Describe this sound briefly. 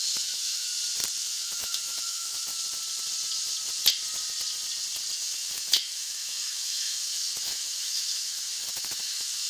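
Steady high hiss in the background.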